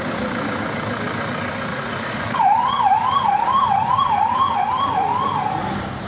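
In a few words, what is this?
siren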